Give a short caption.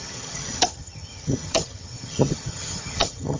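Hatchet chopping into a wooden log.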